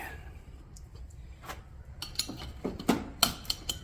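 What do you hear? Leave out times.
Metal parts of an electric golf cart motor clinking and scraping as they are handled by hand.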